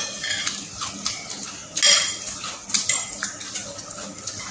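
Metal fork and spoon clinking and scraping against a ceramic plate as a salad is tossed. One clink about two seconds in is louder than the rest.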